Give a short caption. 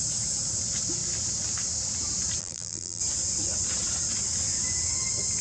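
Steady, high-pitched insect chorus over a low, steady background rumble.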